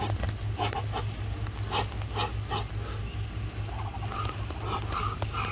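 A mixed flock of hens and Muscovy ducks calling, in short repeated calls about two a second, over a steady low hum.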